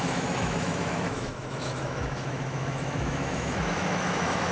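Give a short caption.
Cab noise of a 2006 International Eagle 9400i semi truck on the move: a steady diesel engine drone under road noise.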